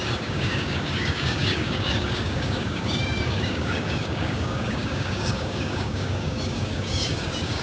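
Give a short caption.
Water birds calling over and over in short calls, over a steady low background rumble.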